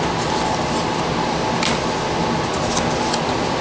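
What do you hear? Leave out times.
Steady mechanical hum, like a fan or air conditioner running, with a few faint light ticks of baseball cards being handled.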